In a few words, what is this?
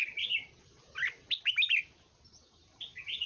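bulbul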